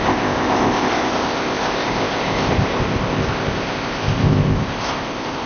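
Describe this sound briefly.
Sea waves breaking and washing up a sandy beach in choppy surf, a steady rushing wash.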